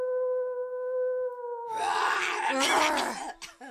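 A voice holds one steady, high note for about two seconds, then breaks into a rough fit of coughing that lasts until near the end.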